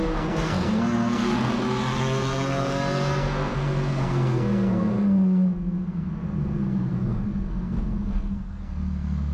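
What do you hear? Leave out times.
BMW Z4 E85 engine through a straight-through exhaust with catless headers, accelerating hard in a tunnel.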